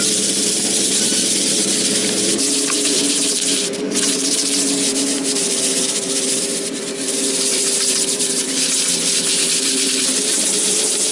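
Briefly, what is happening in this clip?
Sanding: continuous rough rubbing of an abrasive over a surface.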